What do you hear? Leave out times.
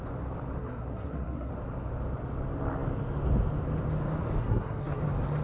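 A 4x4's engine running steadily at low revs as it wades out of flood water onto wet sand.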